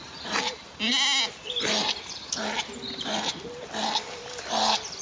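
Zwartbles sheep bleating: one loud, wavering bleat about a second in, followed by several shorter, fainter bleats.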